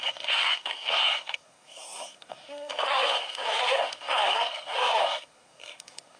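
Rhythmic swishing from a toy sound book's small speaker, like a shaker: three quick swishes, a short pause with a faint gliding tone, then four more.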